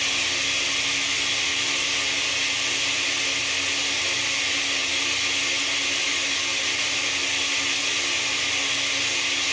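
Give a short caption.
Countertop blender motor puréeing toasted chilies with water.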